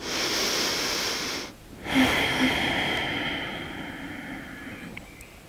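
A woman's slow, deep breathing, faint: one long breath of about a second and a half, then a longer breath of about three seconds that fades away.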